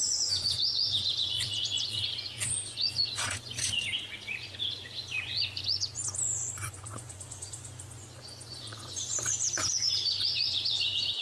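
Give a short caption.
Small birds chirping and singing in quick, repeated rising and falling phrases, over a steady low hum.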